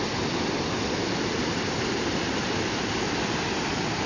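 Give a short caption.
Fast creek water rushing between large boulders.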